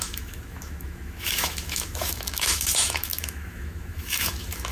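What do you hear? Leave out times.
Thick, gummy clear slime being stretched and squeezed by hand, with air caught in it popping in small crackling clicks.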